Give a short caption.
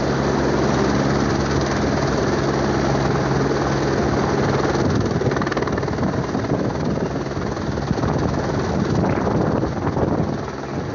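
Police helicopter hovering low and coming down to land, a steady rotor and turbine drone.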